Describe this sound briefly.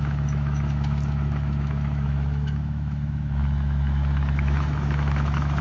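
Small crawler bulldozer's diesel engine running steadily.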